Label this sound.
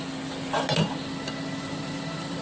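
spoon and pot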